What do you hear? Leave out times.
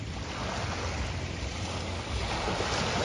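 Wind buffeting the microphone over choppy water.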